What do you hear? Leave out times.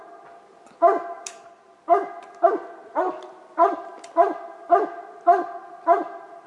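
Coonhound barking treed at a raccoon up the tree.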